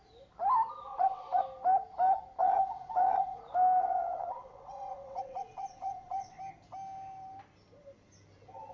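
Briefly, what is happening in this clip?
Zebra dove (perkutut) singing.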